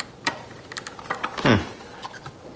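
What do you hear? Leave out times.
Scattered light clicks and taps of a hard clear-plastic graded comic slab being handled.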